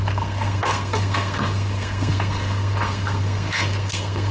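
Small scissors twisted and snipping in a hole pierced through a folded card to widen it: a few scattered sharp clicks and card crackles, the loudest near the end, over a steady low hum.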